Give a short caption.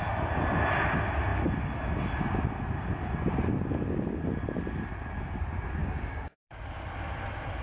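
Jet airliner turbofans at takeoff thrust, chiefly a Boeing 737-800's CFM56 engines on the takeoff roll.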